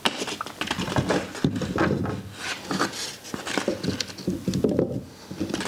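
Glued hardwood lamination strips being set and shifted into a row of parallel-jaw clamps during a glue-up: irregular knocks, taps and scrapes of wood against wood and against the clamp jaws.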